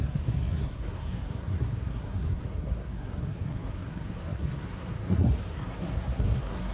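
City street traffic: a steady low rumble of cars running on the road, with a few dull low thumps.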